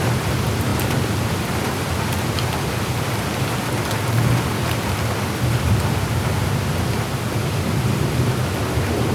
Warwick Blvd, Kansas City, MO, USA - KCMO afternoon thunderstorm
28 August 2018